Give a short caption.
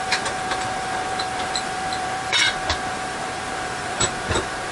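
A few clanks and knocks of metal parts being handled at a workbench.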